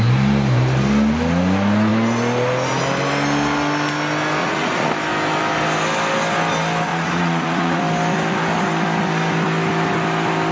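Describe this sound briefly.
Off-road 4x4's engine pulling hard.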